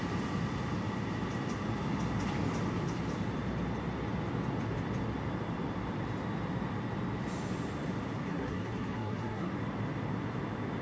Elephant & Catle, London, UK - Resting Trains
Recorded with a pair of DPA 4060s and a Marantz PMD661 — facing the London Road Tube Depot from a third story window.